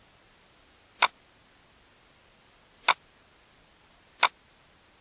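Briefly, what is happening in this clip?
Computer mouse clicks.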